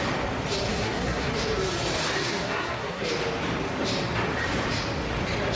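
Stationary steam engine running steadily, its mechanical noise marked by a regular beat of strokes.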